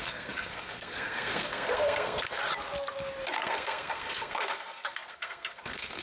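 Footsteps crunching through dry leaf litter, with irregular sharp cracks of dry twigs and sticks snapping underfoot.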